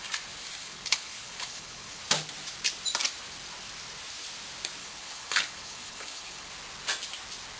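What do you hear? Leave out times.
About a dozen short, sharp clicks and snaps at irregular intervals over a faint hiss.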